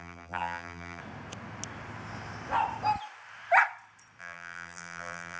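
A dog barking at its ball, three separate barks a second or two apart, the last the loudest.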